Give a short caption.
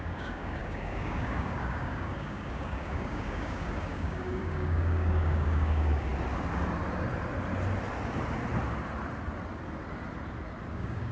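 Street traffic rumble as a Bombardier Flexity 2 tram approaches on street-running track behind a car.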